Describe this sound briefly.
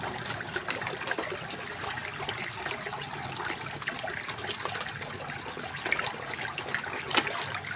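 Water from a pond fountain splashing and trickling steadily into a small koi pond, with now and then a sharper splash.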